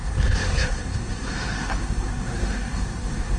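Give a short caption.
Boots squelching and sucking through deep, wet mud, step by step, with a few low thumps.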